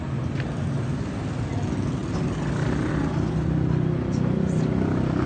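Steady low rumble of a car on the move.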